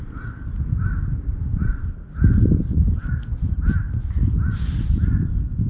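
A bird gives a steady run of short, evenly spaced calls, about two a second, over a loud low rumble of wind on the microphone. Just past the middle comes a short brushing rub as the cat's face presses against the camera.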